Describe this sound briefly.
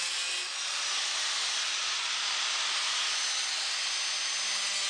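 Small angle grinder with a cut-off disc, running continuously and cutting through a chiller's perforated sheet-metal side panel.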